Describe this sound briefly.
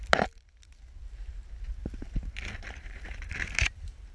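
Dry branches and fallen leaves crackling and rustling as someone pushes through brush.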